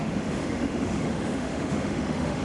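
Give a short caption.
Freight trains passing. First, freight cars roll by with steady wheel clatter. After a cut, a diesel-hauled freight comes on from a distance.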